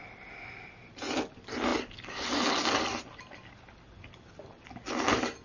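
A person slurping ramen noodles and broth from a bowl: a few short, noisy slurps, the longest about two to three seconds in, and another near the end.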